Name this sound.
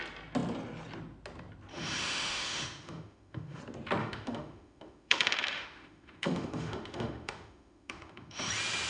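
drill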